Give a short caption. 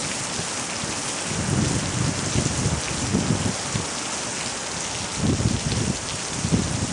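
Heavy rain pouring steadily in a severe thunderstorm.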